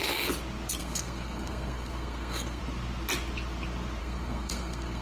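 A short, loud slurp as sun-dried clam meat is sucked from its shell, followed by a few scattered sharp clicks and smacks of lips and shell while eating.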